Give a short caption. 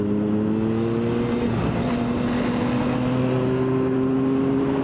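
Triumph Speed Triple 1050's three-cylinder engine heard from the rider's seat.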